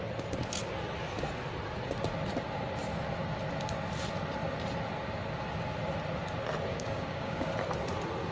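Steady background hum and hiss, with a few faint light clicks.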